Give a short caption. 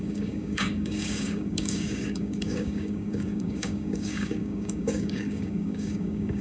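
Thick whole-wheat batter poured into a metal baking tray.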